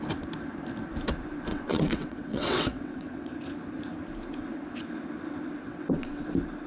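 Motorcycle rear-shock parts being handled on a workbench as the main rod assembly is taken out: scattered light clicks and scrapes, one loud clunk about one and a half seconds in, a short scrape just after it, and two sharp knocks near the end.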